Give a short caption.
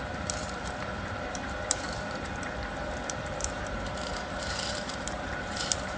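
Polypropylene pellets dropping from a plastic cup onto the steel rollers of a lab two-roll mill: faint, sharp, irregular clicks, about a dozen, over the mill's faint steady hum.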